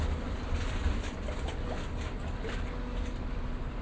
lipari, harbour - hollow pier
harbour area, water swasing in hollow pier